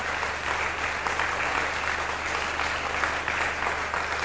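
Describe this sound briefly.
Concert audience applauding steadily and at length.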